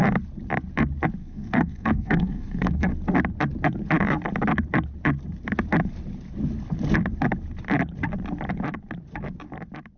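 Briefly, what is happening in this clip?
Water splashing and slapping against the hull of a Hobie Tandem Adventure Island sailing kayak under way in waves, with wind buffeting the microphone.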